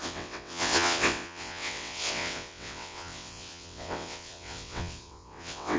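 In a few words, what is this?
cling wrap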